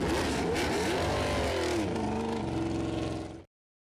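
Laverda V6 racing motorcycle's 90-degree V6 engine being revved at a standstill, its pitch rising and falling with repeated throttle blips before holding a steadier note. The sound cuts off suddenly about three and a half seconds in.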